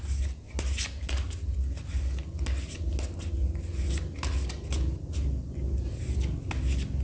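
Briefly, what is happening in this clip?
Tarot cards being handled.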